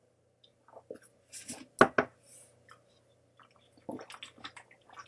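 A person drinking water in gulps, with short wet clicks and knocks of mouth and drinking vessel, two louder knocks about two seconds in, and a run of small ticks near the end while drinking from a plastic bottle.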